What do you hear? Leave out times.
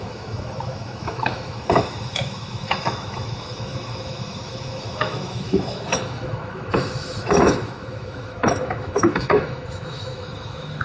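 Irregular metallic clinks and knocks, about ten, from tools and engine parts being handled in a car's engine bay around the belt pulleys.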